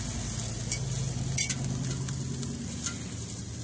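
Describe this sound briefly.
Chicken breasts and asparagus sizzling on the hot grates of a Big Green Egg kamado grill, a steady hiss.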